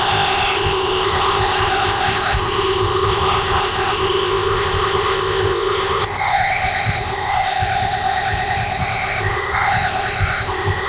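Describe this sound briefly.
Die grinder spinning a spiral-roll abrasive against a brazed fillet on a steel bicycle frame, smoothing the joint. It makes a steady whine that dips and wavers in pitch as it is pressed into the work, holds a little higher when eased off.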